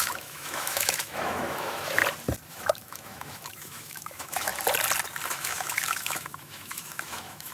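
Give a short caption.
Hands sloshing through muddy water in a tub and crumbling water-soaked red dirt blocks, with wet splashing and gritty crumbling in repeated bursts and short pauses.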